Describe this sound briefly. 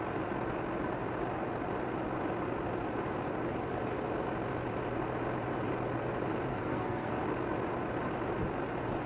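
Steady road noise inside a car cruising at about 85 km/h on a wet expressway: an even drone of tyres and engine heard from the cabin.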